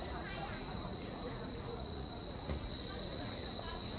台東森林公園, Taitung City - Insects sound
Insects sound, Evening in the park, Dogs barking
Zoom H2n MS+ XY
Taitung County, Taiwan, 8 September 2014, ~18:00